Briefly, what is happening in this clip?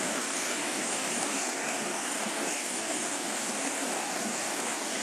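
Muddy, rain-fed stream rushing steadily over and between rocks and small cascades.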